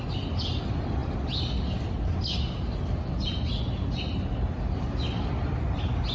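A songbird chirping: short, sharp downward-sweeping chirps repeated about once a second, some in quick pairs, over a steady low rumble.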